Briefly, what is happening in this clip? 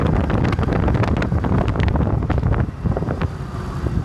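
Suzuki Boulevard C50's 805cc V-twin engine under way with wind rush on the microphone.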